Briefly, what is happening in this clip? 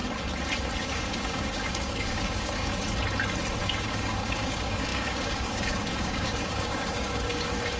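Steady rain falling and splashing, with a few sharper drop hits now and then.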